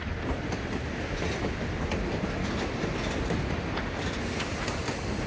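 Train running on an elevated rail line: a steady low rumble with faint scattered clicks.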